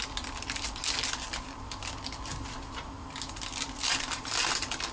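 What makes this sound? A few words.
packaging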